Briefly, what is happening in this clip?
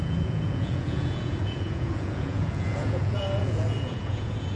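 Calpeda electric water pump running with a steady low hum.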